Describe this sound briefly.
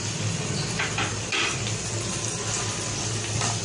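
Cauliflower florets sizzling in hot oil in a nonstick frying pan while a wooden spatula stirs them.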